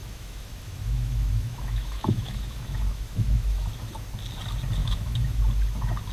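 Kayak paddling heard through a camera mounted on the bow: a low rumble of the hull moving through the water, with a couple of knocks about two and three and a half seconds in and light splashes and drips from the paddle.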